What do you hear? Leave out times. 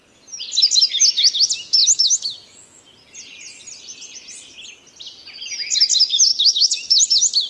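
Indigo bunting singing.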